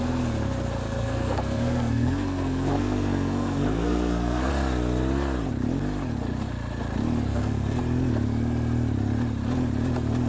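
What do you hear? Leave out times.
BMW R1200GS flat-twin boxer engine pulling at low revs over rough ground, its pitch rising and falling with throttle.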